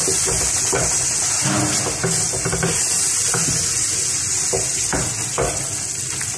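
Mango purée sizzling in ghee in a frying pan, stirred with a silicone spatula that scrapes and knocks against the pan now and then.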